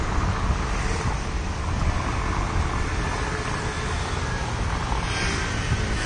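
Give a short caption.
Steady rumbling outdoor background noise, heaviest in the low end.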